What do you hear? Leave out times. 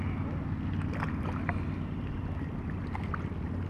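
A steady low engine drone that slowly fades, with a few faint clicks scattered through it.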